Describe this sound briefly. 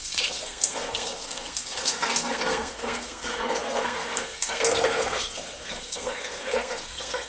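Shower water running and splashing as shampoo is rinsed out of hair, with irregular splashes over the steady spray.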